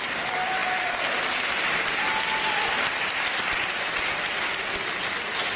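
Tournament spectators clapping steadily in a large hall, with two short held notes from the crowd rising over it about half a second and two seconds in.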